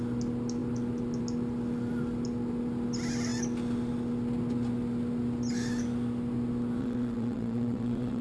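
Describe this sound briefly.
Pet monkey giving short high-pitched chirps and squeaks.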